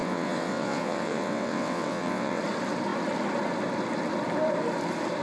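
Fishing trawler's diesel engine running steadily as the boat manoeuvres slowly, heard across open water with a constant background hiss.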